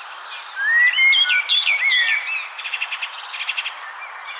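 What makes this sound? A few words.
birds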